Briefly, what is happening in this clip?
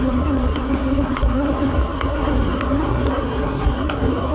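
Bicycle rolling along a paved trail: wind rumbles on the microphone over a steady low hum from the ride, with scattered light clicks and ticks.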